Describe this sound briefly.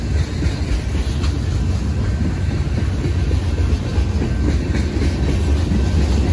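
Freight train's centerbeam flatcars loaded with lumber rolling past: a steady loud rumble with wheels clacking on the rails.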